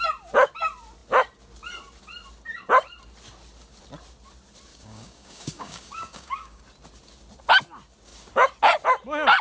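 Dogs barking and yelping in bursts, with a quieter stretch in the middle and a quick run of barks near the end.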